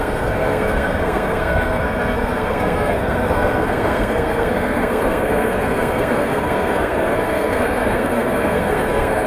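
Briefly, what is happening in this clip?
Large iron ore belt conveyor running, a loud, steady rumble that stays even throughout.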